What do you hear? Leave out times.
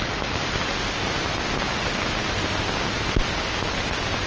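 Steady hiss of an old film soundtrack, broken by a few sharp clicks.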